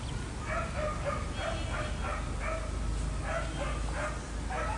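A series of short, pitched animal calls repeating in loose clusters, several a second.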